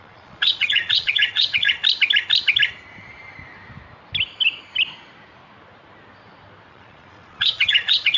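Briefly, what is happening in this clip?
Common bulbul singing.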